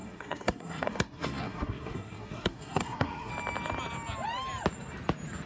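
Aerial fireworks bursting: a steady run of sharp bangs and crackles. A long whistling tone comes in about two and a half seconds in, holds, then bends up and down just before the end.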